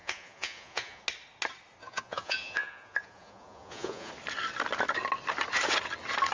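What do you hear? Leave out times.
A knife being knocked down through a small block of wood on a chopping stump to split kindling.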